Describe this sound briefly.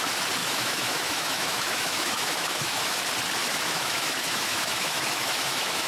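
Water falling close by onto a splashing pool, a loud, steady rush.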